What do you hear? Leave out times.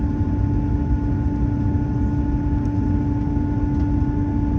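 Steady cabin noise inside a jet airliner descending on approach: a deep, even rush of airflow and engine noise with a constant hum tone over it.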